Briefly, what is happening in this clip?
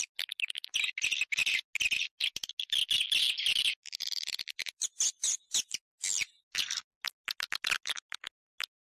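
Swiftlet call sound (suara panggil), the lure recording played from tweeters to draw swiftlets into a swiftlet house: dense, high twittering chirps in rapid stuttering runs.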